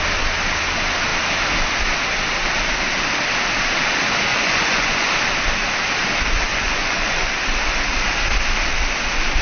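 Stream water rushing steadily over rocks and small cascades.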